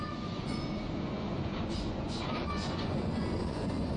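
Steady low rumble and running noise inside a moving train carriage, with a few short hissing swells in the second half.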